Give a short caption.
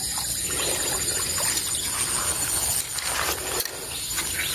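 Outdoor ambience: birds chirping a few times over a steady, high-pitched drone and a pulsing background call.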